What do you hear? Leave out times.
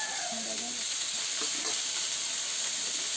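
Potato and cauliflower pieces sizzling in hot oil in a steel karahi, stirred and turned with a spatula that scrapes and now and then clicks sharply against the pan.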